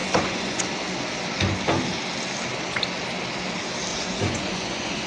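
Raw chicken pieces being set down one by one onto a non-stick tawa: about five soft knocks and slaps spread over the first four and a half seconds, over a faint steady hiss.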